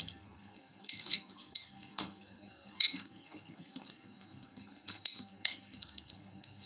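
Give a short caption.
Metal spoon clinking against a glass bowl and a dish while banana slices are scooped out and dropped into milk. The clinks come at irregular moments.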